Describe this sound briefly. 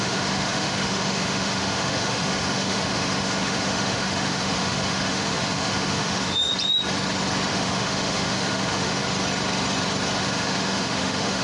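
An engine idling steadily, a constant drone with a low hum.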